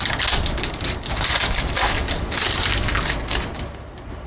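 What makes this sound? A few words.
card pack wrapper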